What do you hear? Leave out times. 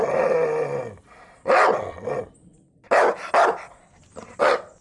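Dogs barking: irregular barks, often two or three close together.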